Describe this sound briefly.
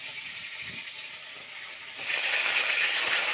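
Turmeric-coated fish pieces sizzling as they fry in hot oil in a wok, a steady crackling hiss. The level jumps up or down abruptly a few times.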